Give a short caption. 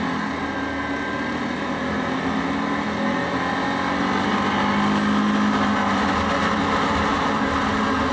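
Yamaha Grizzly 550 ATV's single-cylinder four-stroke engine running under way, with wind and road noise.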